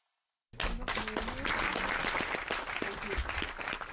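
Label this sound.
applause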